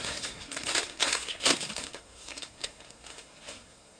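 Wrapper of a 2018 Panini Origins football card pack torn open and crinkled by hand, a dense run of crackling in the first couple of seconds that thins to a few scattered crinkles.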